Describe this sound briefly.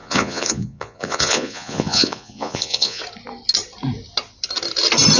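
Irregular sharp metallic clinks and taps of steel cylinder head bolts and hand tools being handled and set into an engine's cylinder head, some with a brief ring.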